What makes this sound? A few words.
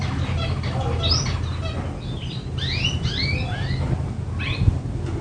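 canary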